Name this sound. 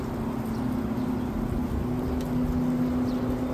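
motor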